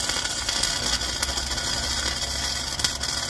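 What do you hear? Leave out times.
Electric arc welder running a continuous weld bead on steel truck sheet metal.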